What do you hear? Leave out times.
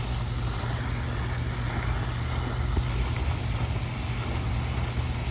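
Steady outdoor rushing noise with a constant low hum underneath and no distinct events.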